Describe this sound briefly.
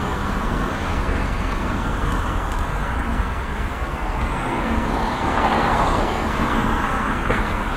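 City road traffic.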